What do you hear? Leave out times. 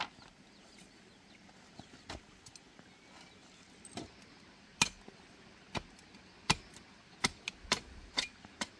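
Bamboo poles and slats being knocked and chopped during coop building.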